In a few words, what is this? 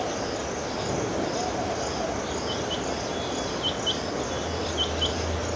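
bird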